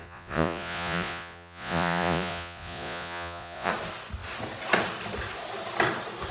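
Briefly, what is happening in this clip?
A person sliding and scooting across a tiled floor.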